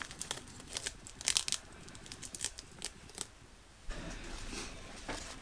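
Blue painter's tape being peeled off a fishing rod's grip: a run of crackly ripping, then a louder rustling stretch for about a second, a little past three and a half seconds in.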